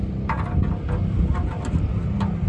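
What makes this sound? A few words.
steel mould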